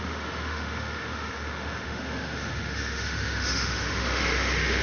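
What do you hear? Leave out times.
A car driving past on the street.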